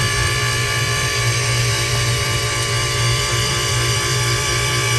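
Older Green Mountain Grills Daniel Boone pellet grill running, a steady low motor hum with fainter steady tones above it. This is most likely the auger drive turning on the zero setting, which runs the auger and nothing else, to push out the jammed, moisture-caked pellets.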